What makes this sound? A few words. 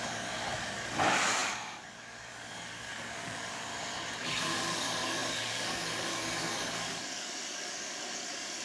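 steam locomotive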